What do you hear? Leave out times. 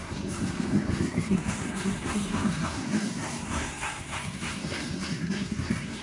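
Freight train of covered hopper cars rolling past: a steady rumble of steel wheels on rail.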